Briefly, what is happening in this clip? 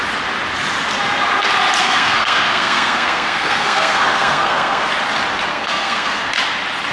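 Ice hockey play on a rink: a steady hiss of skates scraping the ice, broken by sharp cracks of sticks and puck.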